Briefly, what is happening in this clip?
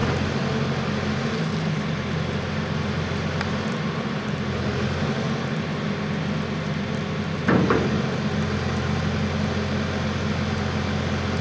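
Caterpillar 355 telehandler's diesel engine running steadily while its hydraulics lower and retract the telescopic boom.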